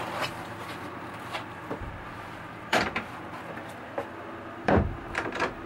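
A few sharp knocks over a faint steady hiss, the loudest a heavier thump about four and a half seconds in, followed by two lighter knocks: handling and footstep knocks while moving through a sailboat's wooden cabin.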